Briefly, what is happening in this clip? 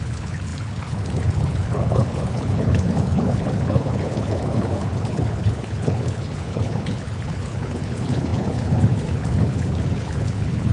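Steady rain falling.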